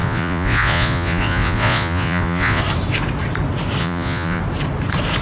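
Playing cards drawn one at a time from a clear plastic card shoe and dealt onto a felt table: about five short, soft clicks and snaps spread over several seconds.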